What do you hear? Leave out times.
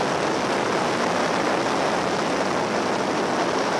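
Steady wind and road noise on a camera mounted on a Yamaha XT1200Z Super Ténéré motorcycle riding at steady speed, with the bike's parallel-twin engine running under it.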